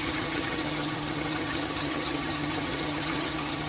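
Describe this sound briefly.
Chinese mini lathe running steadily while a half-inch twist drill in the tailstock bores deeper into solid brass bar. The machine gives a constant high whine over a steady hum.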